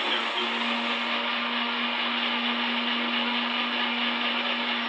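Electric blender or grinder running steadily at full speed, grinding mint chutney, with a constant motor hum under the churning. It switches off near the end and winds down.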